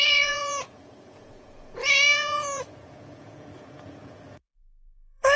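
Domestic cat meowing twice, each meow just under a second long and about two seconds apart, followed near the end by a shorter pitched sound.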